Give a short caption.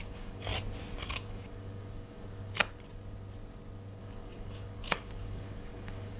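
Sewing scissors snipping through coat fabric to slash open a welt pocket slit toward its corners.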